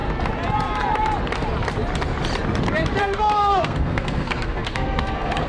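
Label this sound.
shouting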